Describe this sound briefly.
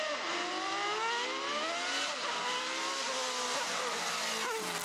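Racing car engines at full throttle, their pitch climbing and dropping back at each upshift.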